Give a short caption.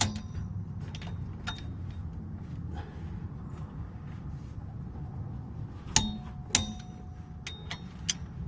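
Sharp metallic clicks of a click-type torque wrench and socket as the flywheel-to-crank bolts are re-checked at torque, one or two clicks per bolt at irregular intervals, over a steady low hum.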